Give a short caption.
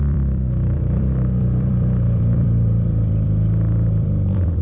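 Yamaha YFZ racing quad's engine at race pace.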